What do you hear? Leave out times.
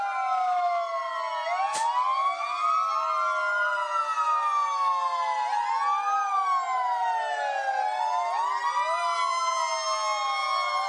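Several fire engine sirens wailing at once and out of step, their rising and falling tones overlapping in a dense chorus.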